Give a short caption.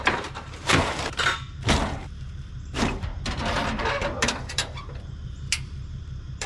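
Broken granite countertop pieces being dropped and thrown onto a pile.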